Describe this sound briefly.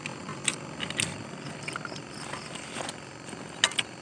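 Wooden spatula knocking and scraping against a black cooking pan of noodle soup: a scattering of short clacks and clicks.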